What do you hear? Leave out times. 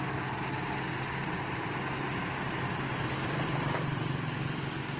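New Holland 8070 combine harvester running steadily while it cuts standing crop.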